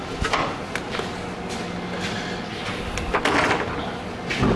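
A few separate knocks and clunks over a faint steady hum.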